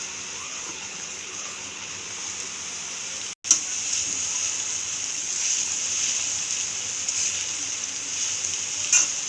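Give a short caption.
Shredded cabbage, carrot, capsicum and green chillies sizzling in hot oil in a steel kadhai while being stir-fried with a metal spatula, with a few clinks of the spatula against the pan.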